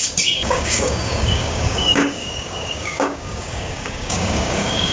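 Two sharp knocks of a heavy curved knife striking the wooden chopping block, about a second apart, as a whole fish is cut up.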